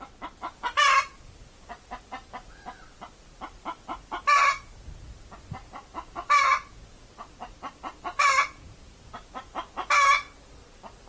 Symondsbury, UK - Chicken and Crow Chorus
Chicken and Crow Chorus, Quarr Lane, Symondsbury
Walking up one of West Dorset's iconic sunken lanes, we were suddenly assailed by a curious chorus of birds